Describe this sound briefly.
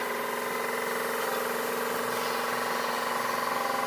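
A handheld electric disc sander running against a wooden slab.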